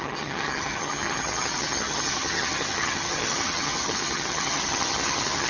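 Wind buffeting the microphone: a steady rushing noise with an uneven low rumble underneath.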